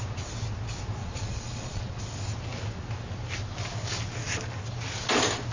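Aerosol spray-paint can hissing in short, repeated bursts as red paint goes onto a lawnmower deck, with a louder knock about five seconds in as the mower is tipped up on its end.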